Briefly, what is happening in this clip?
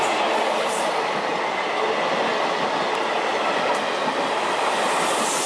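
Electric-hauled express passenger train passing close by at speed without stopping: a loud, steady rush of coach wheels running on the rails.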